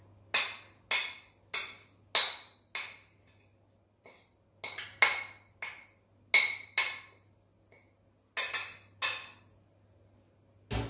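Spoon clinking against a cut-glass bowl while filling is scooped and tapped out of it: about a dozen sharp, ringing clinks in uneven groups, with a duller knock near the end.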